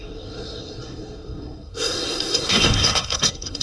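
Mostly quiet. About halfway through comes a short rush of noise, then one sharp click and a run of lighter clicks and rustles as the wires of a car wiring loom are handled.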